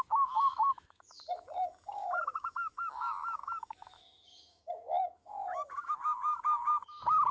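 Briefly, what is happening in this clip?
Zebra dove (perkutut) singing.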